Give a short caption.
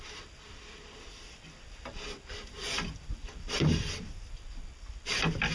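Metal propeller shaft and roller bearing being worked by hand into the shaft tube of a fiberglass boat hull: irregular rubbing, scraping and clicking.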